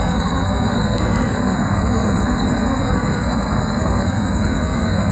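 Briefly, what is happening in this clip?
Outdoor night ambience.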